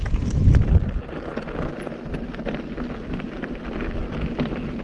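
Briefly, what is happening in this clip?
Mountain bike descending a rocky trail: tyres crunching over loose rock and gravel, with a steady rush of riding noise and frequent clicks and rattles from the bike.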